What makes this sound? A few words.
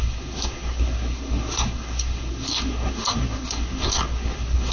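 computer mouse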